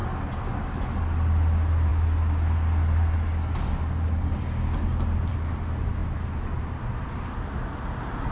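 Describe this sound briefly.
Street traffic noise.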